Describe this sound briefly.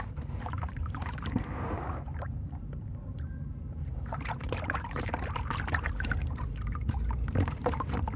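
A chunk of dry white sand-cement crumbled by hand over a basin of water: gritty crunching, with a patter and trickle of grains and crumbs falling into the water.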